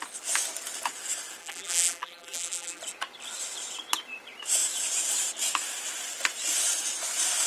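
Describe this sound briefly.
Hobby servo motors in a 3D-printed quadruped robot dog whirring in short, high-pitched bursts as its legs move from pose to pose, with scattered light clicks.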